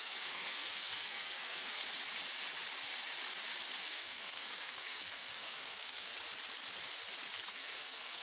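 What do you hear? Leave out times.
Waterfall: thin streams of water falling and splashing over mossy limestone rock, a steady high hissing rush.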